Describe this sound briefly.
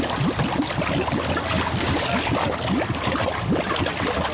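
A running vehicle's exhaust bubbling and gurgling steadily through the muddy water that covers the tailpipe.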